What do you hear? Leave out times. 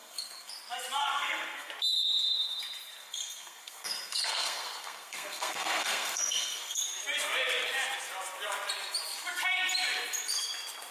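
Indoor futsal play on a wooden hall floor: sharp thuds of the ball being kicked and hitting the floor, short high squeaks of shoes on the boards, and players calling out, all echoing in the large hall.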